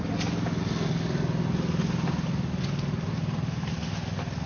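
A small engine running with a rapid, even putter, growing a little louder about one to two seconds in and then easing off slightly.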